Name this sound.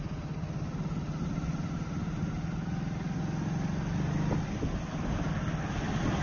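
tractor engine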